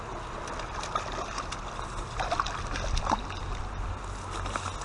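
Steady rush of river water with a low wind rumble on the microphone, and a few faint scattered ticks.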